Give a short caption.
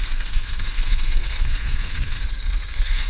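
Skis hissing over snow while wind buffets the camera microphone in a low rumble, swelling and easing with speed.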